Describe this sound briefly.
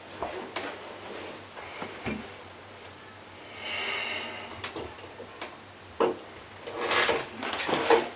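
Socked feet stepping and sliding on a wooden floor: scattered light knocks and rubbing scuffs.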